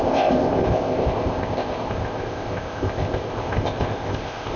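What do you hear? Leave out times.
Moving passenger train heard from inside the carriage: a steady rumble of wheels on the rails with a clickety-clack over the rail joints.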